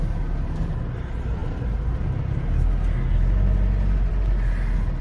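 Off-road vehicle engine running with a steady low drone, the rumble growing heavier about three seconds in.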